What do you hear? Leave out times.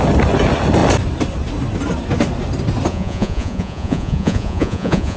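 Korotoa Express passenger train running on the rails, heard from on board: a steady rumble with wheels clicking over rail joints.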